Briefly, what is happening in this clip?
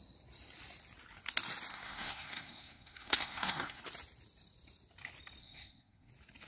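Dry leaves, twigs and tinder rustling and crumpling as a small fire is fed by hand.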